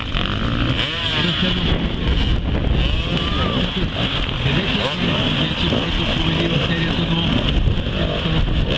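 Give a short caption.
Enduro dirt-bike engines revving, their pitch climbing and falling again and again, with spectators' voices.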